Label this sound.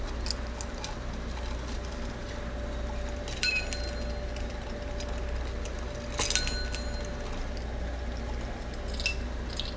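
bell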